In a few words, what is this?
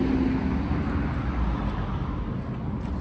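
vehicle engine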